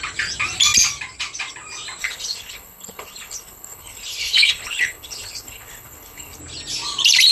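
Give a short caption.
Lovebirds chirping.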